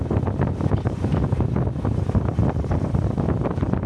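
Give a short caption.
Steady wind rushing over a helmet-mounted microphone while riding a Honda Cub-series 125 cc motorcycle, with the bike's engine and road noise underneath.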